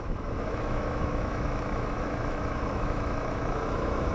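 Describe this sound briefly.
Off-road motorcycle engine running while being ridden over a dirt and sand track, its pitch rising and falling a few times with the throttle.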